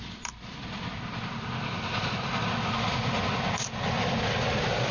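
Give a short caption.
Train approaching.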